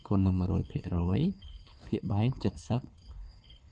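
A man speaking in short phrases, with crickets chirping faintly in the background between his words.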